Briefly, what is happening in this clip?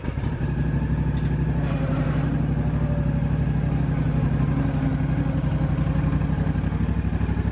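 Cub Cadet Ultima ZT1 zero-turn mower's engine running at mowing speed as the mower drives across the lawn.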